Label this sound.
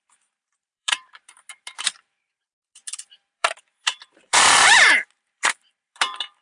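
impact wrench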